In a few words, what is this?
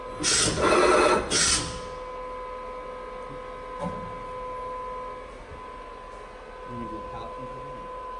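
machining center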